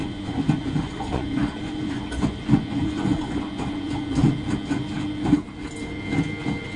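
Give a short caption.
Miele front-loading washing machine in its wash cycle, the drum turning wet laundry through the water: a steady hum with many small, irregular thumps and splashes.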